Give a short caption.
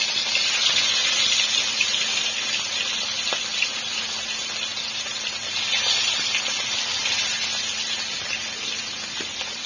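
Turmeric-coated fish pieces sizzling as they fry in hot oil in an iron kadhai.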